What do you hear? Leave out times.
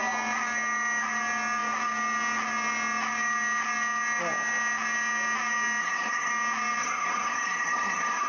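Building fire alarm sounding continuously with a steady, unbroken buzzing tone, set off by smoke from food burning on a stove.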